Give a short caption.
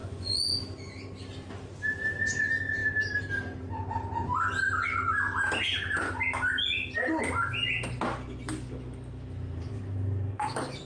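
Table-tennis ball clicking off paddles and the table in a rally.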